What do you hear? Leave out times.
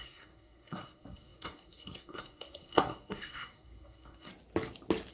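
Plantain puff-puff batter being mixed in a glass bowl: irregular knocks, taps and scrapes against the glass, with soft sounds of the wet dough being worked.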